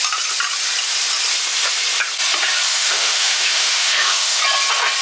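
Fried chicken and onion masala sizzling in hot oil in a large metal pot as curd is poured in and a ladle stirs it, a steady loud hiss.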